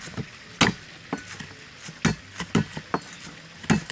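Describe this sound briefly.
Cleaver chopping spring onions on a wooden chopping block.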